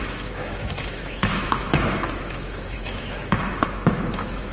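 Tennis ball thrown against a wall and caught, giving sharp taps of ball on wall and hand: a quick group of about three about one and a half seconds in, and another about three and a half seconds in.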